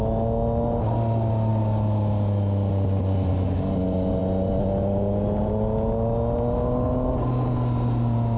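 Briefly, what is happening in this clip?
Yamaha MT-09's three-cylinder engine being ridden up through the gears.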